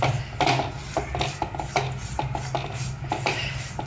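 Silicone spatula scraping and tapping against a metal frying pan while stirring semolina roasting in ghee, in irregular strokes, over a low steady hum.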